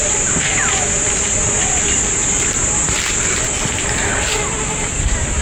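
Insects droning steadily in dry woodland: one unbroken high-pitched buzz, with a few faint clicks.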